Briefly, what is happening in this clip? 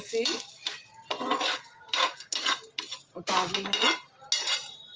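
Metal spoon scraping and stirring whole spice seeds around a flat tawa griddle in repeated short strokes as they dry-roast.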